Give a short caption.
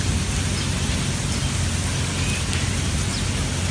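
Steady low mechanical hum, with a few faint, short high bird chirps scattered over it.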